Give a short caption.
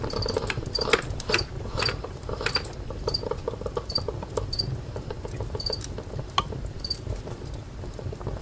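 Pen writing on paper: soft scratches and small clicks of the nib in quick irregular strokes.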